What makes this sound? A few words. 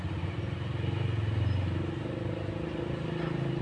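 excavator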